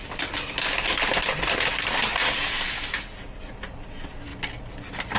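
Brown kraft paper packaging being unfolded and pulled open by hand: crackly paper rustling for about three seconds, then quieter handling with a few light clicks near the end.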